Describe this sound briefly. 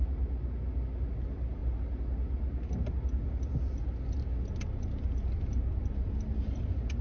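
Car cabin noise while driving slowly: a steady low engine and road rumble, with a few faint sharp clicks.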